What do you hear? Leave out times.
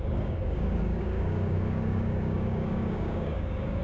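Engine of an Argo 8x8 amphibious vehicle running steadily as it drives, with a low, even engine note.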